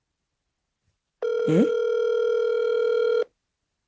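A single steady telephone line tone, about two seconds long, starting and stopping abruptly, with a brief spoken 'Eh?' over its start.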